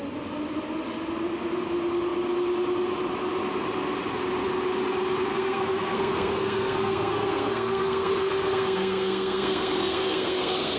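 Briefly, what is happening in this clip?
Passing locomotives, with two abrupt cuts.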